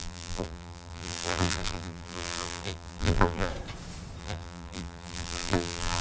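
Irregular light clicks and knocks of a ratchet with stacked extensions and an oil filter wrench being fitted and worked onto the oil filter housing from under the car.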